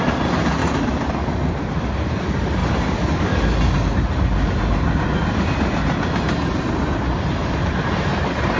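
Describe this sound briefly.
Freight cars of a mixed freight train rolling past close by: tank cars, gondolas and boxcars. There is a steady loud rumble, with the wheels clattering over the rail joints.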